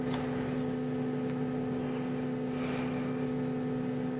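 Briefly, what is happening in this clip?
Low steady electrical hum with a few faint ticks.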